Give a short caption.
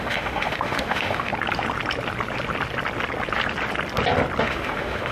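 Beef and onion stew bubbling and sizzling in a cast-iron cauldron over a fire, a steady crackle of small pops.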